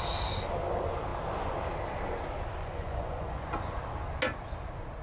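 Steady distant engine rumble in the background. Over it, the metal hood latch is being handled: a brief metallic rattle near the start and one sharp metal click about four seconds in.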